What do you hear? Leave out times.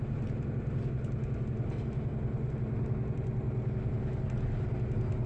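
Solaris Urbino 12 city bus driving, heard from inside the passenger cabin.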